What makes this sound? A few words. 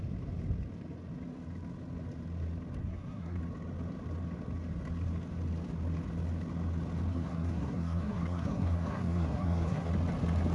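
combine harvester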